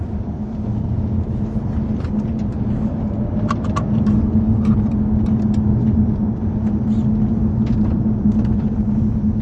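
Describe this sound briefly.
Vauxhall Monaro's V8 engine and road noise heard from inside the cabin while driving downhill. The engine note steps up and down a few times as the revs change, with two short stretches of louder hiss.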